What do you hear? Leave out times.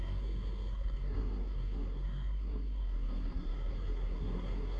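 Farm tractor's diesel engine running steadily close to the microphone.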